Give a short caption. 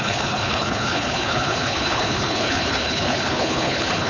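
Two Union Pacific diesel locomotives running past at low speed with a cut of freight cars: a steady diesel engine rumble and wheel noise, with a thin, steady high whine over it.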